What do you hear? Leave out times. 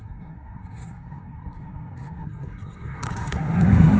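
Handling noise from a phone moved around an engine bay.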